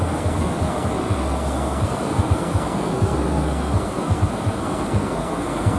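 Wind buffeting the microphone with low gusty thumps over the steady wash of a choppy sea.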